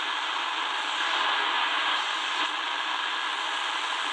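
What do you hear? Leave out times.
Shortwave static hissing steadily from the Tecsun DR-920C's speaker as its analog tuning knob is turned slowly up through the 25-metre band around 12 MHz, with a few faint passing whistles as the dial sweeps between weak stations.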